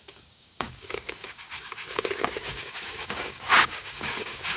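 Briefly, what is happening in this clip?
Cotton cloth rubbing cream polish into the leather of a Dr. Martens oxford shoe: irregular scratchy rubbing strokes.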